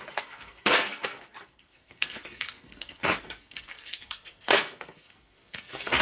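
Household items being handled and set down among bags of clutter: about five short clunks and rustles, roughly a second apart.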